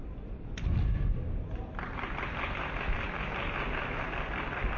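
A sharp crack of a bamboo shinai strike with a heavy stamp of the foot on the wooden floor just under a second in. From about two seconds in, a large crowd of spectators applauds steadily.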